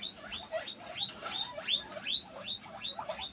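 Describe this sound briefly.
Guinea pigs squeaking.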